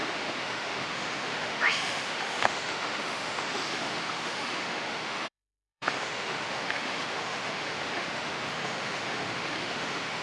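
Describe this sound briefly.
Steady rain falling on forest foliage: an even hiss dotted with small drop ticks.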